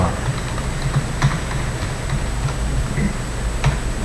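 Computer keyboard keys tapped in faint, scattered clicks as a message name is typed, the clearest click about one and a half seconds in and another near the end.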